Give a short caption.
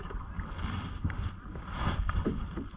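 Canoe paddle strokes in lake water: splashing and dripping as the paddle dips and lifts, over a low wind rumble on the microphone.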